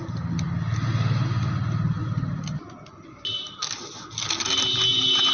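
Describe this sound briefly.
A plastic snack packet crinkling and rustling as it is handled.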